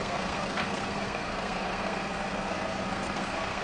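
Engine running steadily at an even speed: a constant hum holding one pitch.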